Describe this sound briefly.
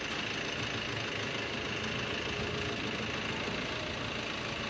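Forklift engine running steadily.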